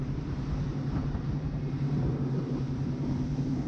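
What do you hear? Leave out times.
Outboard motor of a panga running steadily under way, a constant low drone with wind and water noise over it.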